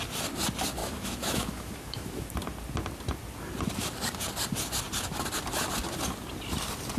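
Cloth rustling and scraping with irregular small clicks and taps, from a tailor handling fabric at close range.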